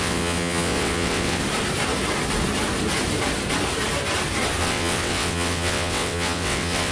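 Hands rubbing and mixing dry seasoned cornmeal fish-fry coating on a sheet of paper: soft, irregular rustling over a steady hiss.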